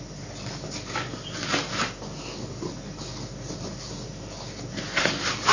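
A hand rubbing and sliding over the padded nylon back panel of a laptop backpack, making soft fabric rustles and swishes: a couple around one and a half seconds in and a louder pair near the end.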